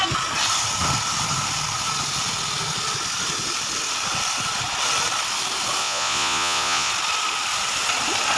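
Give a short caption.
Homemade electric table saw running steadily with a constant whine while a rough log is pushed through its circular blade.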